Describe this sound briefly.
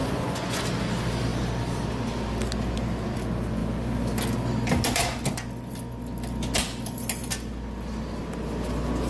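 A door being handled and footsteps in sandals: scattered clicks and knocks.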